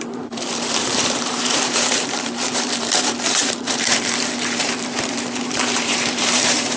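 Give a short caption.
Packing tape on a cardboard box being cut and torn open with a utility knife, with scattered sharp clicks and tearing sounds as the flaps are pulled back.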